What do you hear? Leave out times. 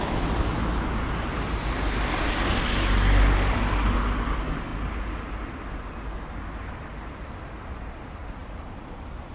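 Road traffic at a city intersection: several cars and a small van drive past one after another, engine rumble and tyre noise swelling and fading.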